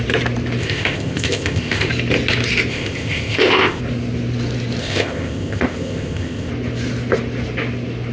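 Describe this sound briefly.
Unpacking a boxed cabinet fan by hand: scattered rustles, light clicks and knocks of cardboard, foam, a cable and plastic bags being moved, over a steady low hum.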